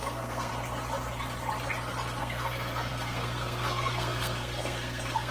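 Aquarium filter running: steady trickling and bubbling water with small scattered plinks, over a low steady hum.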